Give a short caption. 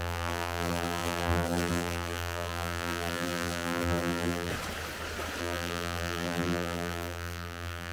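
Wind buffeting the microphone outdoors.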